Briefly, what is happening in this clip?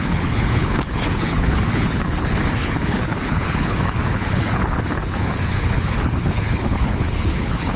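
Wind buffeting the microphone on a moving motorbike, with steady engine and road noise underneath.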